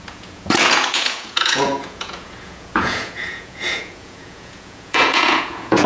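Sharp knocks and clacks of a RockShox Boxxer fork's removed lower leg tube and fork body being handled and set down on a workbench: about five separate knocks with short ringing, the loudest about half a second in and two close together near the end.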